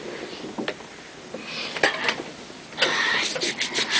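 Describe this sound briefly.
Homemade cloth-and-rope swing hung from a wooden loft bed, worked by someone swinging on it: scattered light clicks and knocks.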